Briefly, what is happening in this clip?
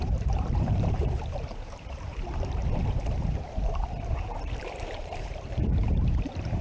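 Canoe being paddled: paddle strokes and water sloshing along the hull, under an irregular low rumble of wind buffeting the microphone.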